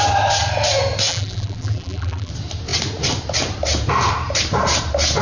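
A baby macaque gives a pitched call lasting about a second and a half near the start, with shorter calls a few seconds later. Under it runs a hand peeler scraping a vegetable in quick regular strokes, about three or four a second.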